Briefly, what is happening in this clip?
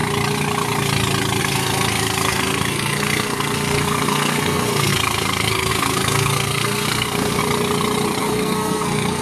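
Engine-driven rice thresher (mesin perontok padi) running steadily as rice stalks are fed into its drum: a constant machine drone with a high hum that wavers slightly in pitch.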